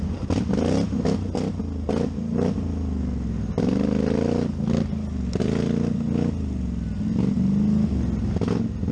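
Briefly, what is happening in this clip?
Polaris Scrambler 4x4 ATV engine revving up and down over and over as the throttle is opened and closed, with frequent clattering knocks from the quad jolting over rough ground.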